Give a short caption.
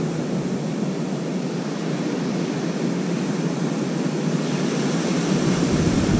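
North Sea waves breaking and washing on a sandy beach, with wind buffeting the microphone.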